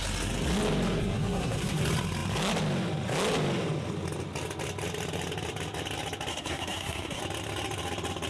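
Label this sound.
truck engine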